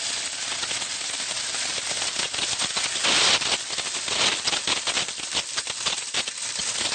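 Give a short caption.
Glory coin counter counting a hopper of quarters: a fast, continuous rattle of coins feeding through the machine and dropping down its chute into a bucket.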